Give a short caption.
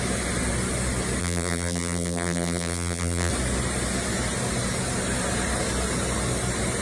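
Arc welding the hot pass on a 72-inch steel pipe joint: a steady crackling hiss from the arc, over a steady low machine hum.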